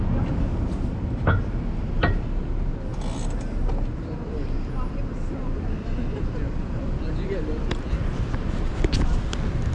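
Steady low rumble of street traffic, with a few sharp clicks.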